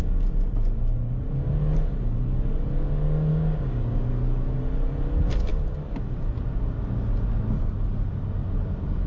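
BMW 125d's four-cylinder twin-turbo diesel accelerating hard from a standstill, heard from inside the cabin: the engine note climbs, dips at each automatic upshift about one and a half and three and a half seconds in, and climbs again. It then eases off to a steadier, lower note as the car slows, with a single sharp click a little past the middle.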